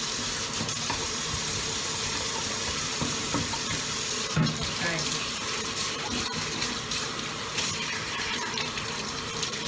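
Kitchen tap running steadily into the sink while a dishwasher filter is rinsed under it. A single sharp knock about four and a half seconds in.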